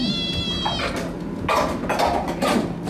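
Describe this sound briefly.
A group of hungry kittens meowing over one another, many high-pitched overlapping meows begging for food.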